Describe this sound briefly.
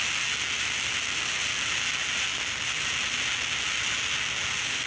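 Flux-core wire welding arc from a Harbor Freight Titanium Easy Flux 125 welder, laying a bead with a back-and-forth weave on clean, ground-bright steel plate.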